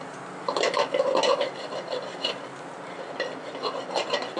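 Wooden spoon stirring diced vegetables in a stainless steel pot, knocking and scraping against the metal in irregular clusters, busiest between about a half and one and a half seconds in and again near the end.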